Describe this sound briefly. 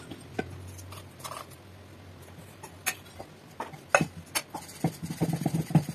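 Scattered clinks and knocks of steel bowls and spoons being handled, with dough being worked on a wooden board.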